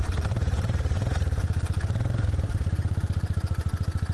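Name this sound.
ATV engine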